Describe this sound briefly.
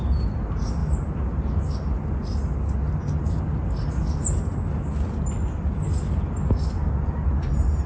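Wild birds calling: many short, high chirps scattered throughout, over a steady low rumble.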